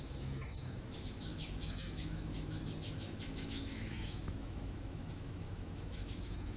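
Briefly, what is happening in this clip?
Blue-crowned hanging parrot (serindit) giving shrill, high-pitched calls.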